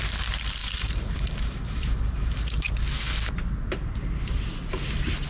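Scattered light clicks and crunches of hand work pulling nails from a trailer's aluminium skin, over a low steady rumble. A sharper click comes right at the end.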